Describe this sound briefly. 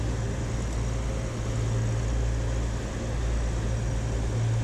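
Motor cruiser under way: the steady low drone of its engines under a constant rush of wind and water.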